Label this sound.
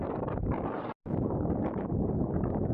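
wind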